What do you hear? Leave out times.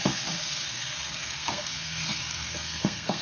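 An egg tofu stir-fry sizzling in a non-stick frying pan, its sauce and a splash of water bubbling.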